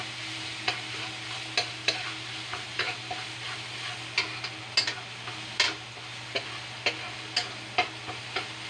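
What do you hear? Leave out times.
Minced garlic sautéing in a little oil with a light steady sizzle.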